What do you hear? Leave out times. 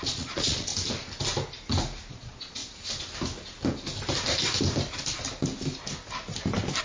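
Siberian husky puppy moving about on a hard floor: a steady run of irregular clicks and taps from its paws and claws.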